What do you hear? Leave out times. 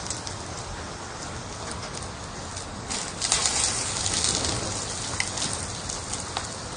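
Soft steady hiss with scattered sharp crackles and clicks.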